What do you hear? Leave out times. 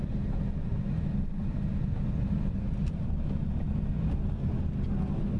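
Steady low rumble of a car driving along a street: engine and road noise heard from the moving car.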